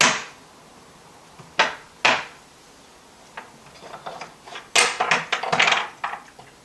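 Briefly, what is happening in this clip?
Wooden toy trains and track pieces knocking and clacking on a wooden train-set table: scattered single sharp knocks.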